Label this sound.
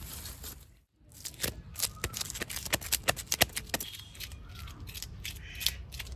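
knife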